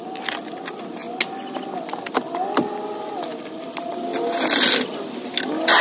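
A vacuum cleaner switches on about five and a half seconds in, its motor and suction running loudly with a steady whine. Before that come faint scattered clicks and scrapes of car-interior cleaning.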